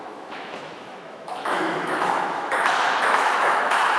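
Table tennis rally: the celluloid ball clicking off rubber bats and the table, echoing in a bare hall, starting about one and a half seconds in. Over it runs a loud hiss that comes in at the same moment and grows louder about a second later.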